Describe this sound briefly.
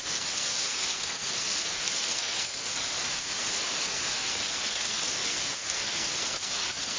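Power grinders grinding the rusty steel blade of a butcher's cleaver.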